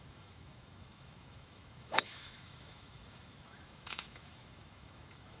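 Golf club striking a ball on a tee shot: one sharp, loud crack about two seconds in, followed by a fainter click about two seconds later.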